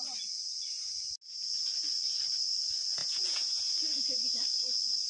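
Steady, high-pitched insect chorus, cutting out for an instant about one and a half seconds in and then running on.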